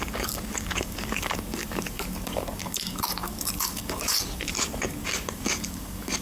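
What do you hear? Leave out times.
Close-miked eating: chewing with irregular sharp crunches and wet mouth clicks, as raw onion ring and grilled meat are bitten and chewed.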